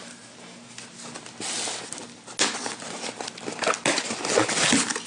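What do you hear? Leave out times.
Packing tape on a cardboard shipping box being cut with a knife and worked at by hand: scratchy crinkling and tearing of tape and cardboard, with a few sharp clicks.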